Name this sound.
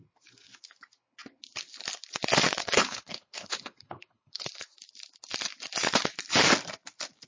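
card pack wrapper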